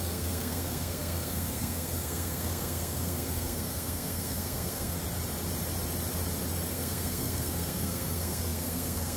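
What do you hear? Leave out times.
Brazing torch burning steadily on a copper refrigerant line, over a loud, steady low hum.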